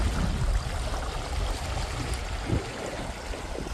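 Calm sea water lapping and trickling among shoreline rocks, over a steady low rumble.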